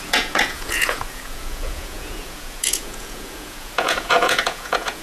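Screwdriver backing a small screw out of a Dell Latitude 6320 laptop's bottom panel: scattered light clicks and scrapes, with a quicker run of clicks about four to four and a half seconds in.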